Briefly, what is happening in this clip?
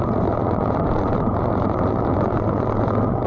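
Motorcycle engine running steadily on the move.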